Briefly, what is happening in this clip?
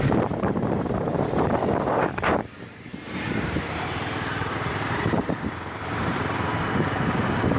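Motorcycle riding down a road, its engine running under wind buffeting the microphone.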